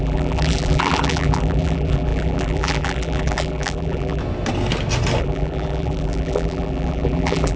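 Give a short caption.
Handling of packaged snacks in a cardboard box: scattered clicks and crinkles of plastic-wrapped cup noodle containers and chip bags.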